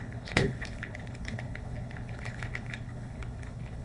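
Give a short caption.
Small clear plastic bag of blue 3045 drone propellers being handled.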